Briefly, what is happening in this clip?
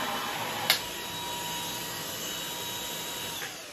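Ultenic U10 cordless stick vacuum's brushless motor running with a steady high whine.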